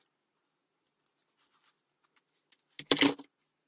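A few faint clicks of scissors and card being handled, then about three seconds in a short, loud clatter as a pair of scissors is set down on the work table.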